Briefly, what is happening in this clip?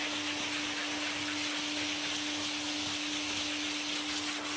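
High-velocity pet dryer running at its minimum setting: a steady motor hum with rushing air as the nozzle blows through a dog's wet coat.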